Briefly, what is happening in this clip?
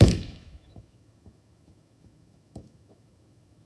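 A football kicked with a sharp thud.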